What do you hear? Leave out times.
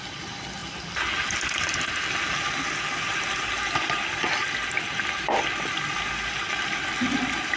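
Food frying in oil in an aluminium pot, sizzling steadily.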